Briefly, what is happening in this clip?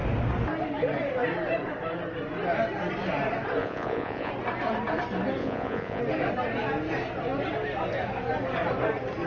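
Indistinct chatter of several people talking at once.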